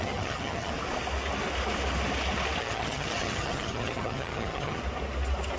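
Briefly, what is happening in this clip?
Heavy diesel engine of earthmoving machinery running steadily under a deep rumble.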